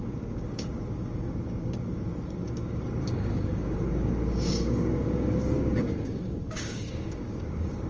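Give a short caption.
Truck's diesel engine running, heard from inside the cab as the truck pulls away slowly.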